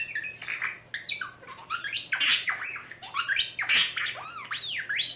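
Budgerigar warbling: a rapid, unbroken run of varied chirps that sweep up and down in pitch.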